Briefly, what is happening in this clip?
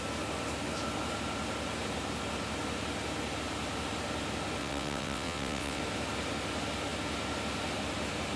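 GM pickup's drivetrain running in four-wheel-drive high with the truck on jack stands: the engine turns the wheels at a slow, steady speed while the NP241-C transfer case's oil pump is primed after a fluid change. It is a continuous, even mechanical hum with a steady whine over it.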